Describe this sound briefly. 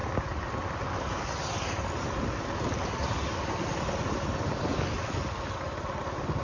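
Steady road and traffic noise from a moving vehicle.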